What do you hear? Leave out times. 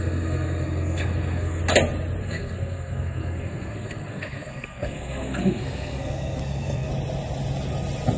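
JCB telehandler's diesel engine running steadily as it tows a trailer down off a low-loader, with a few sharp clanks along the way.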